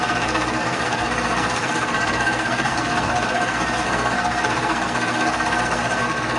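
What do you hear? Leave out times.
Keystone K-502 8mm movie projector running: a steady motor and fan hum with the fast, even mechanical clatter of the film transport.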